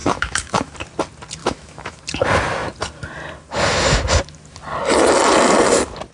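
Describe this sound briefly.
Close-miked eating.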